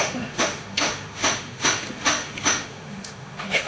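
A child chewing a mouthful of rice with wet mouth smacks, in an even rhythm of about two and a half a second, then a few uneven smacks near the end.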